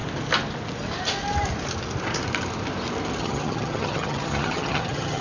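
Bicycles rolling along a street: tyre and wind noise with scattered clicks and ticks from the bikes. A low engine hum from a motor vehicle comes in near the end.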